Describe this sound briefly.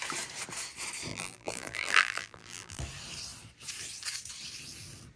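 Cut paper pieces being folded and creased by hand along their score lines: soft, irregular rustling, rubbing and crinkling of paper, with a few sharper crackles.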